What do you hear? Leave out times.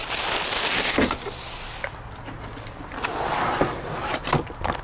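Clear plastic bags crinkling and rustling in repeated swishes as stiff floor liners are slid out of them, with a few knocks as the liners are handled.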